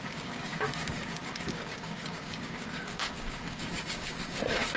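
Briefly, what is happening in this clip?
Hand work in a village kitchen.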